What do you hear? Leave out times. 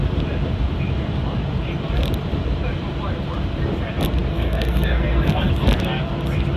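Cabin noise of a moving Walt Disney World Mark VI monorail: a steady low rumble from the running train, with indistinct passenger chatter over it.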